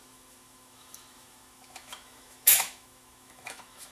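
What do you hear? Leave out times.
Scattered sharp clicks and taps of small hand tools on a circuit board and workbench while a capacitor is soldered in and its leads are snipped.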